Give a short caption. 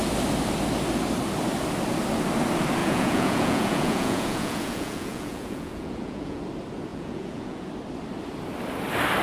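Rough open sea rushing and breaking around a sailboat in strong wind, with wind buffeting the microphone.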